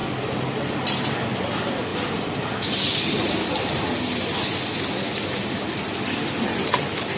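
Gas wok burner hissing steadily under a wok of hot oil, with the oil sizzling. A sharp metal clink about a second in and another near the end.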